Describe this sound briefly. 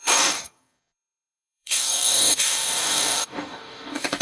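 AC TIG welding arc on aluminum, buzzing steadily in short runs, with a quick rapid stutter of pulses between them.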